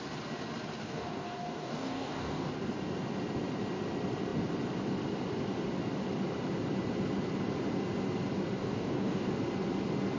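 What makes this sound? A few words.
car engine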